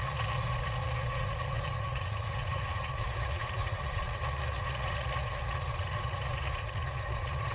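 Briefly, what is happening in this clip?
Camaro race car's engine running at low, even revs, heard from inside the cabin as a steady deep drone with no hard revving.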